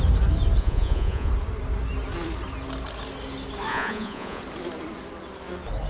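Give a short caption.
Flies buzzing over a deep rumble.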